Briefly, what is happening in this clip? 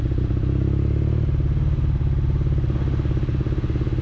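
Motorcycle engine running under way at road speed, its pitch rising and falling several times as the bike speeds up and slows.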